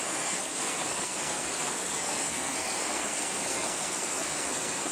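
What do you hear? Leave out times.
Torrential rain pouring down steadily, a dense, even rush with no let-up.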